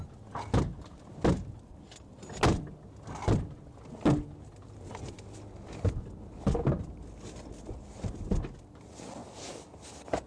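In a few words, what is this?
thumps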